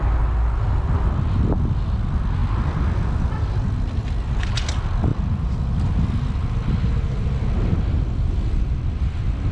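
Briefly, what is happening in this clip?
Road traffic noise with a steady low rumble and wind on the microphone while riding.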